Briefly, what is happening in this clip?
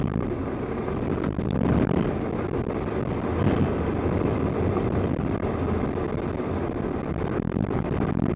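Cab noise of a Toyota Land Cruiser driving a dirt and gravel road at about 50 to 70 km/h: a steady rumble of tyres and engine with a few light ticks, played back at double speed.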